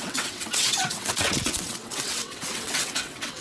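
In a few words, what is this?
dog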